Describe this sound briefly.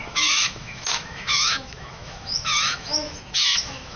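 Juvenile common iora (sirtu/cipoh), about a month old, practising its call.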